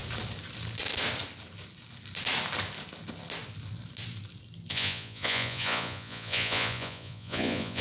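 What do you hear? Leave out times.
Plastic bubble wrap squeezed and crumpled by hand: crinkling plastic with sharp pops as bubbles burst, irregular and sometimes several in quick succession.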